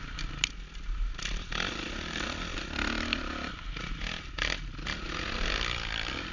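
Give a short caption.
Kawasaki KX450F four-stroke motocross bike engine revving up and down as it pulls through the gears and backs off, heard from a helmet camera with wind rush on the microphone.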